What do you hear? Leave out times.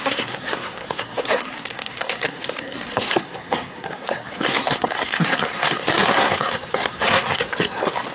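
Plastic wrapping on a 2021-22 O-Pee-Chee Platinum hockey blaster box and its card packs crinkling and tearing as they are opened by hand, in irregular bursts.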